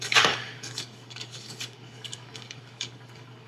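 Small tools and parts being handled and set down on a workbench: a short clatter about half a second in, then light clicks and taps. A steady low hum runs underneath.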